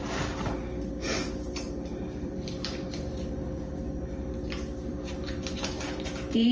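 Paper wrapper being peeled off a stick of margarine: a run of irregular soft rustles and crinkles, over a steady low hum.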